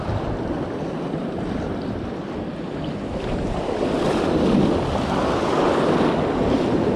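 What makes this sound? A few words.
sea waves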